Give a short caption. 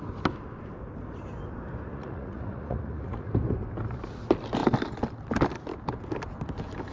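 Handling noise from fishing gear.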